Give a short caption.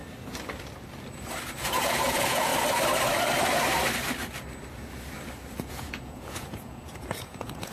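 Small electric drive of a 3D-printed RC snowcat, with its belt transmission and plastic tracks, whirring under a heavy load. It runs in two spells.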